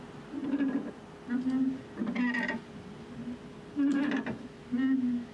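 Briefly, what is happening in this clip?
A person's voice in short, indistinct phrases, over a faint steady hum.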